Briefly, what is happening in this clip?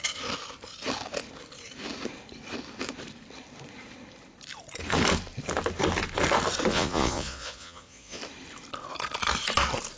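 Close-miked mouth crunching and chewing of carbonated ice.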